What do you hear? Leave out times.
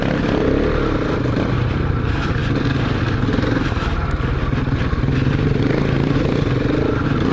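Single-cylinder dual-sport motorcycle engine running under way on a dirt forest road, its pitch shifting with the throttle, over a steady rush of noise, with a few sharp clicks.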